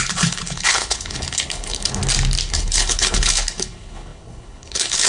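Hockey trading cards and their packaging crinkling and rustling as they are handled, in quick irregular crackles that pause briefly about three and a half seconds in.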